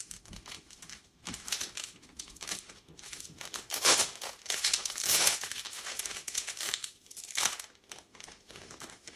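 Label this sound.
foil wrapper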